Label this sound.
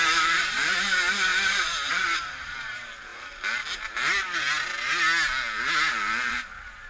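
dirt bike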